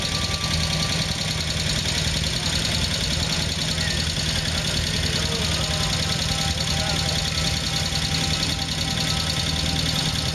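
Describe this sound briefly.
Dnepr sidecar motorcycle's BMW-derived flat-twin engine idling steadily.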